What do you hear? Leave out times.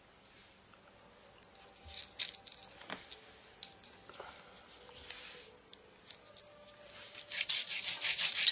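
Hand-drill friction fire: a short wooden spindle is spun fast between the palms, its tip grinding into a wooden hearth board with a loud, steady, scratchy rasp.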